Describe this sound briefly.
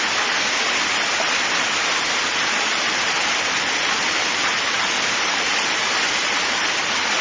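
Waterfall: a steady, unbroken rush of falling water, mostly a bright hiss with little low rumble.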